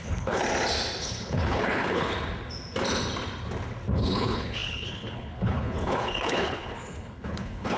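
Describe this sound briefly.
Squash rally: the ball smacking repeatedly off rackets and the court walls, each hit echoing in the enclosed court, mixed with short high squeaks of court shoes on the wooden floor.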